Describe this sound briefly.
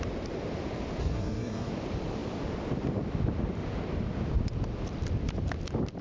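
Wind buffeting the microphone over the steady noise of ocean surf, with many irregular crackles and knocks.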